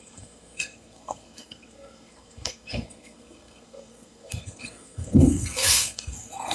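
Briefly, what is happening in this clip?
Hands kneading a crumbly grated coconut and condensed milk mixture in a glass bowl, with scattered knocks and clinks of the glass bowl shifting against the table.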